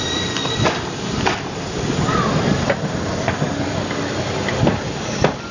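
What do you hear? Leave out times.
Southampton tram No. 45 rolling slowly past, its wheels knocking over rail joints in three pairs of clicks.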